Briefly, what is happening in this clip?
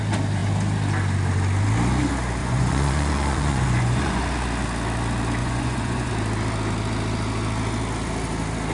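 The automobile engine of a homemade mini loader, running on LPG, under load as the machine drives and works its bucket. It runs steadily, with the revs rising and falling a few times.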